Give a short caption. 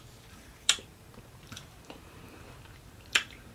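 A person eating ice cream off a metal spoon: about fifteen short, sharp wet mouth clicks and lip smacks at irregular intervals, some in quick runs, with quiet gaps between.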